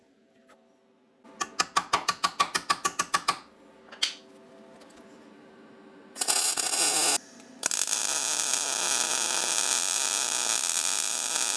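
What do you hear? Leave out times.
MIG welder arc crackling as a steel repair plate is skip welded and plug welded to a truck frame.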